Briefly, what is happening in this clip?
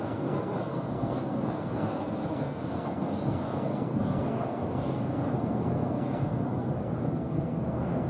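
Twin jet engines of an Airbus A330-300 at takeoff thrust as the airliner climbs out just after lift-off: a loud, steady rushing jet noise.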